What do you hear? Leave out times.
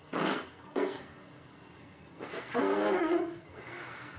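Small children blowing raspberries against their forearms, making wet, fart-like lip noises. There are several in turn.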